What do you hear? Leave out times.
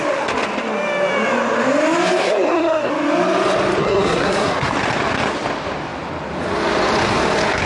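Nissan R35 GT-R drift car's engine revving up and down again and again through a drift, over the steady screech of sliding tyres.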